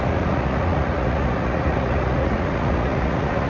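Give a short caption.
Steady road and traffic noise heard from a vehicle moving along a highway.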